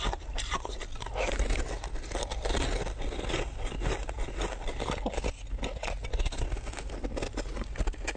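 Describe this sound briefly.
Close-miked ice eating: dense crunching and crackling as ice is bitten and chewed, with a metal spoon scraping against a glass bowl.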